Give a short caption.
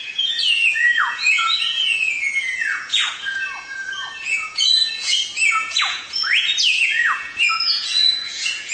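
Samyong (golden whistler) singing energetically: a dense, unbroken run of clear whistles, steep downward-sweeping notes and quick chattering trills.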